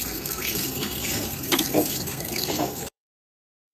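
Tap water running and splashing over hands into a ceramic washbasin during handwashing, cutting off suddenly about three seconds in.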